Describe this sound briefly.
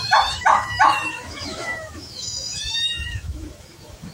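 Poultry calling: repeated high, wavering calls.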